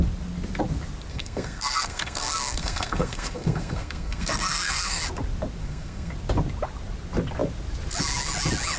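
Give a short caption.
Sounds of a big fish being fought on a heavy boat rod and multiplier reel from a small boat at sea: water slapping the hull, small knocks and clicks of the tackle and boat, and a sharp thump early on. Three short rushes of hiss come at intervals.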